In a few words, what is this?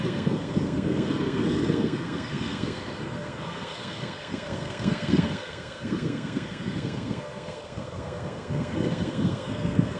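tractor engine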